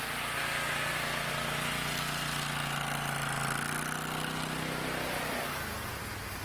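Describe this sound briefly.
Snowmobile's 30 hp Loncin engine running at high revs as the machine ploughs through deep powder.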